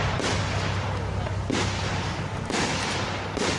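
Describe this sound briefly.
Aerial firework shells bursting overhead.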